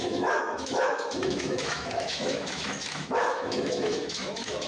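American Staffordshire terrier barking, with three louder barks: about half a second in, at about one second, and a little after three seconds.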